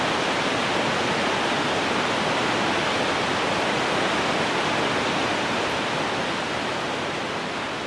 Entrevaux, Frankreich - Pigeonnier, Entrevaux, Alpes-de-Haute-Provence - Early morning ambience, sound of the river Var
Pigeonnier, Entrevaux, Alpes-de-Haute-Provence - Early morning ambience, sound of the river Var.
[Hi-MD-recorder Sony MZ-NH900, Beyerdynamic MCE 82]